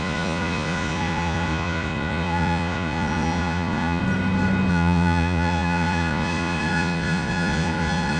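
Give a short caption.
Diesel-hauled freight train at a grade crossing.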